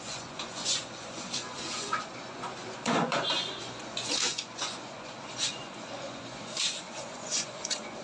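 Scattered metallic clinks and knocks of instruments being handled against a steel dish, with one louder clatter about two and a half seconds in.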